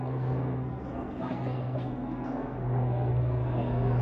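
A steady low-pitched hum that dips briefly a couple of times, with faint talk of passers-by.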